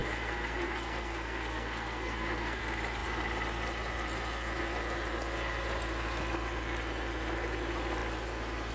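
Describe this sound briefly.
Hitachi EX15-2 mini excavator's diesel engine running steadily.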